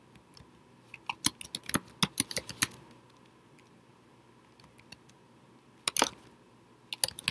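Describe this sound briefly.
Typing on a computer keyboard.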